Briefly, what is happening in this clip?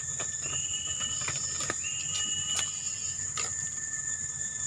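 Forest ambience: a steady high insect drone.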